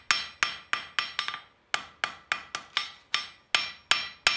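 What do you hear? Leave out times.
Hand hammer forging a red-hot blank of coil-spring steel into a scissor blade on an anvil.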